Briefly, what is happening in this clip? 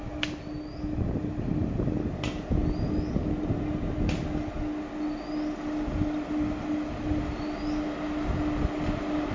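Three coupled WAG-7 electric locomotives running slowly past, their blowers giving a steady hum with a rumble of wheels that grows louder as they come close.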